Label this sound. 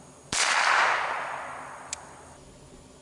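pistol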